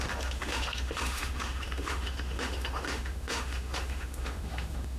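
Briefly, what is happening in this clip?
Close-miked eating of cold milmyeon wheat noodles in broth.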